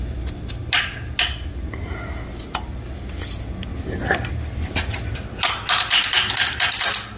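A couple of light metal clinks as the timing sprocket is handled on the Hemi's crank snout. Near the end, a ratchet clicks rapidly for about a second and a half as it turns the crankshaft.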